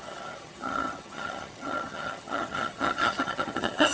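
A man breathing in audible breaths that come faster and louder over the few seconds, acting out the quickening breath of a panic attack.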